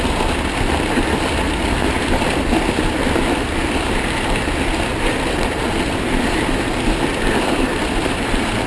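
Mountain bike tyres, a Maxxis Ikon at the rear, rolling over fresh snow with a steady crunching noise.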